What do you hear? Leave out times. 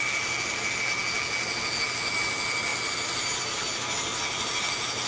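Vertical bandsaw running and sawing a block of wood.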